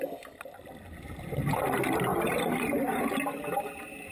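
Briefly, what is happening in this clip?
Scuba diver breathing underwater through a regulator.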